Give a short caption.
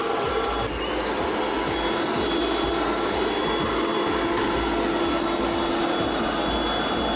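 Tikom G8000 Pro robot vacuum running in edge-cleaning mode on a hardwood floor: a steady motor drone with a faint high whine.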